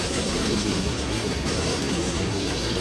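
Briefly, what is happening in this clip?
Coal hopper cars rolling past close by: a steady rumble and clatter of steel wheels on rail.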